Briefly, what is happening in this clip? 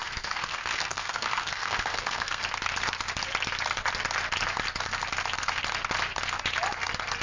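Audience applauding: the clapping of many hands, holding steady.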